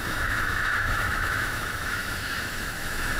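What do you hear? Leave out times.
Skis sliding and scraping over packed snow.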